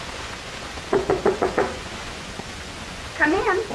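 Five quick knocks on a wooden door, then a woman's short call near the end.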